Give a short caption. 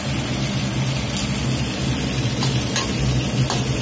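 Wine-based braising liquid with mushrooms and vegetables simmering and sizzling steadily in a stainless steel stockpot.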